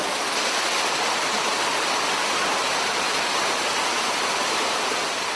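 White water of a canyon river cascading over rocks: a steady, even rush that eases slightly toward the end.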